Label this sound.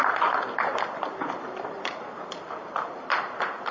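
clapping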